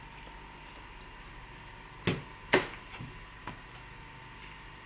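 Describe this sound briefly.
Hard plastic tricycle parts (wheels and seat) clicking and knocking against each other and the table as they are handled, about eight sharp knocks at irregular spacing.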